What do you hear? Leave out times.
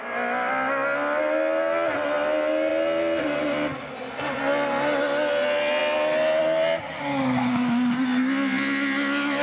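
Peugeot 306 Maxi rally cars' naturally aspirated four-cylinder engines driven hard, the revs climbing in long rising sweeps and dropping back at each gear change.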